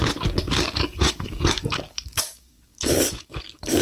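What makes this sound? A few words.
eating noodles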